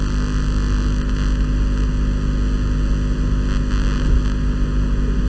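Steady low electrical hum with an even hiss underneath: the recording's background noise, with no other sound.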